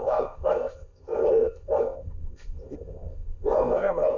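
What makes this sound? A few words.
dog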